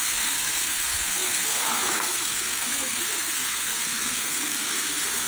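Waterfall pouring down a rock ledge into a pool, a steady rushing hiss.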